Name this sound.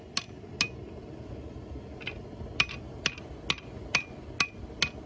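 hammer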